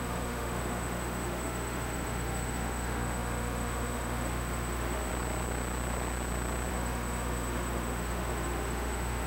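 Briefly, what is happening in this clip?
Steady low hum with a thin high-pitched whine running along with it, unchanging throughout.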